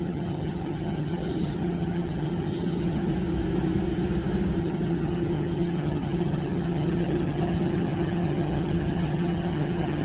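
Drag-racing motorcycle engines running steadily at the starting line, with no launch or rising revs. Two short hisses come about one and a half and two and a half seconds in.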